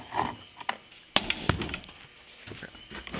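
Handling noise on a boat deck: a few sharp clicks and knocks, then a duller handling noise near the end as a storage hatch latch is gripped.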